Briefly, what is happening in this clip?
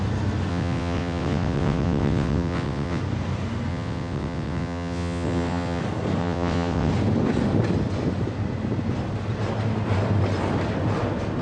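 Double-stack intermodal freight train's well cars rolling past steadily, wheels clicking over the rail joints, with a couple of brief high wheel squeals.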